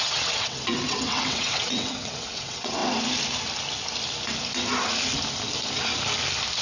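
Paneer cubes sizzling as they shallow-fry in mustard oil in a metal kadhai, turning light golden brown. A perforated metal spatula scrapes and knocks against the pan several times as the cubes are turned.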